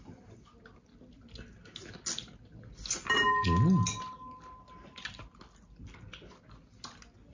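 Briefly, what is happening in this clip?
Close-up eating sounds of boiled crab and shrimp: wet smacking, sucking and squishing as the crab fat is picked out of the shells with fingers, with many short clicks.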